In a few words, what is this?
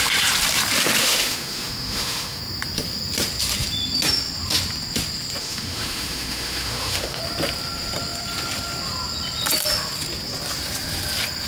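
sugar cane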